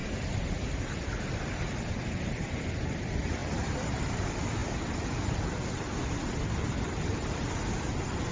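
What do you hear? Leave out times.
Steady, unbroken rushing noise of heavy monsoon rain and running water.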